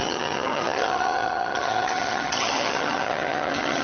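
Badminton rally in a hard-walled gym: sharp racket strikes on the shuttlecock, several in four seconds, with voices in the hall underneath.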